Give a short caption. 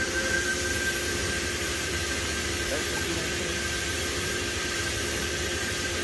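Steady drone of running machinery.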